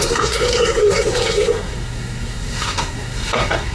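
Water poured from a small glass into a tall glass graduated cylinder of whiskey, a steady trickle with a ringing tone for about two seconds. A short glassy knock follows about three and a half seconds in.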